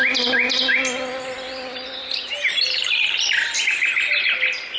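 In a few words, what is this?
birds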